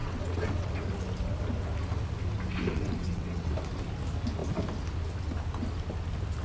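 Steady rain falling on the yard and porch, with scattered drips and taps of drops.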